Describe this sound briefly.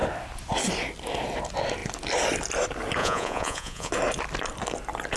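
Close-miked eating: a person biting and chewing large mouthfuls of soft food, with many small wet mouth clicks and smacks.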